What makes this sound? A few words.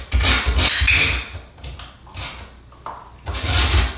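dog scratching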